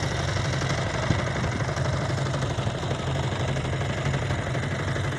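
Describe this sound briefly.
Boat engine running steadily, a continuous low hum.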